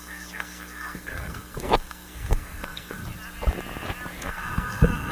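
Open-air ballpark ambience: distant voices of players and spectators, a few sharp pops, and a drawn-out call held for over a second near the end.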